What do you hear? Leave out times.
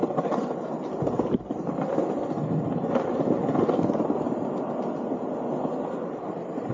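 Landyachtz Dinghy cruiser skateboard rolling over stone paving slabs: a steady rough rumble from the wheels, with a few sharper clicks scattered through it.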